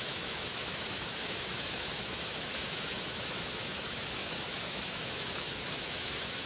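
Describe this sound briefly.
Waterfall and river rapids rushing steadily, an even, unbroken wash of water noise.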